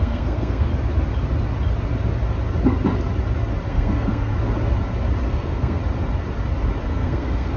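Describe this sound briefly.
Electric commuter train running along the line, heard from inside its front cab: a steady low rumble of wheels on rail.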